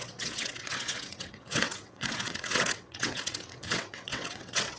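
Clear plastic bag crinkling on and off in irregular bursts as a banana-shaped squishy toy is handled inside it.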